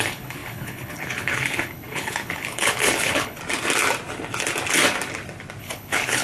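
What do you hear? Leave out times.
Packaging being handled: paper wrapping and a small cardboard box crinkling and rustling in irregular spurts.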